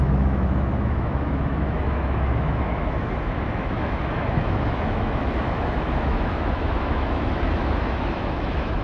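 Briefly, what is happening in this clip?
Jet airliner engines.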